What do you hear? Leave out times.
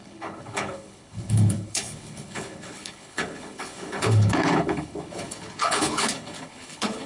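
Metal parts of a stainless-steel commercial coffee maker being handled, with irregular clattering, knocking and scraping. There are a couple of heavier knocks early on.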